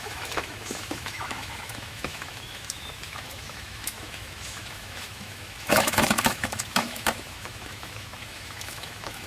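A fish thrashing in a plastic bucket: a loud clatter of rapid knocks and splashes about five and a half seconds in, lasting about a second and a half. Around it, faint scattered clicks and rustles from the cast net being handled.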